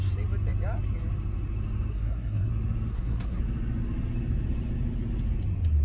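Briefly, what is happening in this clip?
Steady low rumble of a car's engine and tyres, heard from inside the vehicle as it drives slowly along a paved road.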